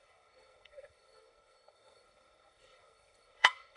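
A softball bat hitting a slowpitch softball once, a single sharp crack with a short ring near the end, as the batter lines the pitch into the outfield for a base hit.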